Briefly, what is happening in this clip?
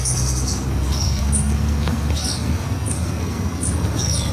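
Small birds chirping in short, falling calls over a steady high buzz and regular high ticking.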